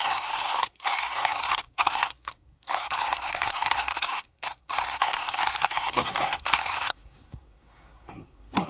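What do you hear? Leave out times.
Hand-cranked coffee grinder grinding beans.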